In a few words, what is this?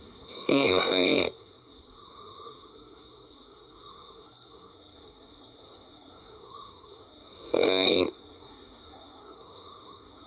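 deer call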